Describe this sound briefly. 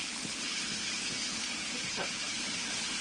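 Steady hiss of water running from a bathroom sink tap.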